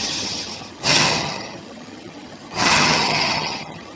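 A person breathing close to the microphone: a soft breath, then two louder breaths about a second and three quarters apart, each starting abruptly and fading over most of a second.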